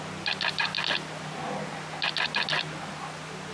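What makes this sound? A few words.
clicking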